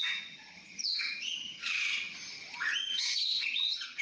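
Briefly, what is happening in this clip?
Several caged chopi blackbirds (pássaro-preto, Gnorimopsar chopi) singing and calling together.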